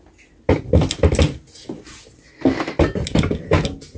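Handling noise from the camera being picked up, carried and set down: irregular knocks and rustles in two clusters, about a second in and again near the end.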